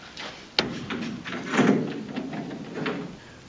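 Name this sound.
knocking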